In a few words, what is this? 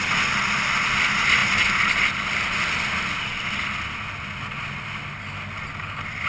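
motorcycle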